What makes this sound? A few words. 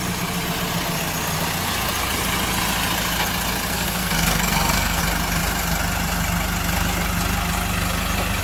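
tractor engine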